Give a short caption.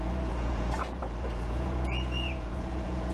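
Bobcat S185 turbo diesel skid steer's engine running steadily under a constant whine while the 911 backhoe attachment's hydraulics work the boom and bucket.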